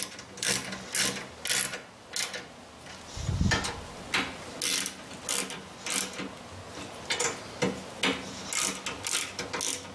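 Socket wrench ratcheting in short runs of clicks, about two strokes a second, as the luggage rack's bolts are tightened down. There is a dull bump a little over two and a half seconds in.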